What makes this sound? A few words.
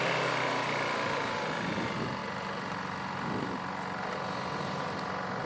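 generator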